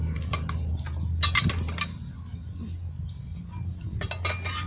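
Light metallic clinks and jingles in short clusters, about one and a half seconds in and again near the end, over a steady low hum.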